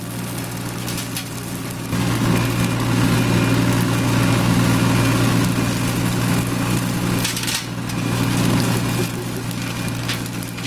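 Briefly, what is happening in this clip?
Mini excavator engine running steadily while its hydraulic Raptor EX-30 flail mower head spins, cutting and mulching roadside grass and weeds.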